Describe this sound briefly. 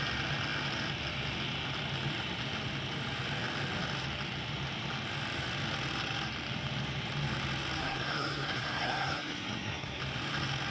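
Small electric cutter with an abrasive cutting disc running and cutting thin printed tin-plate sheet: a steady motor hum under a grinding hiss, the hiss dipping briefly several times.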